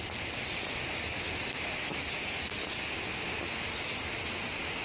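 Steady outdoor park ambience after rain: an even high hiss, with a few sharp clicks a little under two seconds in and again near the three-second mark.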